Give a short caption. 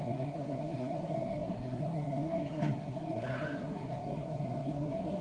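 Steady hum of a small motor with two even tones.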